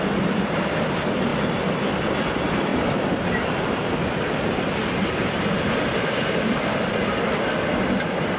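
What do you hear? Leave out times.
A train running past on the track, a steady loud rumble of wheels on rail with some clickety-clack over the joints.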